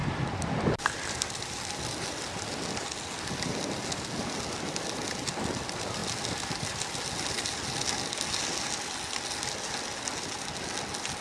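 Bicycle coasting downhill on a trail: a steady rush of tyre noise and wind on the microphone, speckled with fine crackling from the tyres on the grit, with a low gust of wind buffeting in the first second.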